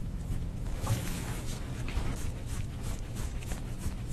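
Rapid, even rubbing strokes over the skin of the back, about four a second, starting about a second in with a longer swish. This is soft-tissue work on a swollen upper back that is turning red.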